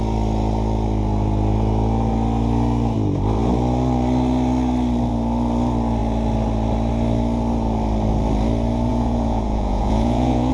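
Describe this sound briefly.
Honda ATV engine running steadily under way.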